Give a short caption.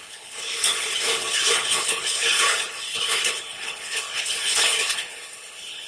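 Popcorn kernels heating in hot oil in a wok covered with a steel plate.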